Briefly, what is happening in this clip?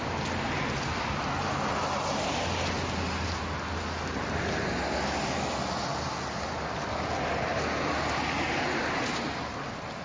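Road traffic on a wet street.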